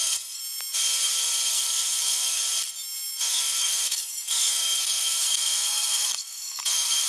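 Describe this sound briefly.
AC TIG welding arc from an HTP Invertig 221 set to 220 amps and 99 Hz, buzzing steadily while tack-welding aluminum bungs.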